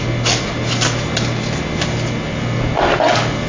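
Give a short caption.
Scattered small clicks and taps of cards and packs being handled on a table.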